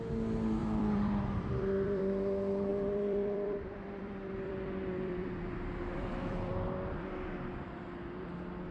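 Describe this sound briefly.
A motor vehicle engine running nearby.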